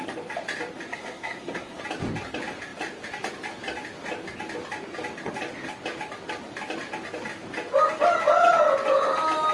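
Pencil scratching on paper in quick short strokes while colouring. About seven and a half seconds in, a rooster crows once for about two seconds, the loudest sound.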